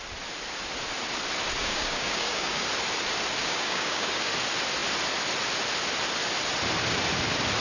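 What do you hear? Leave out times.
Large waterfall cascading down a steep cliff face into the fjord.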